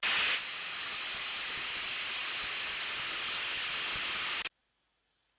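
Loud, even static hiss that switches on abruptly just after the start, holds perfectly steady, and cuts off suddenly about three-quarters of the way through, leaving near silence.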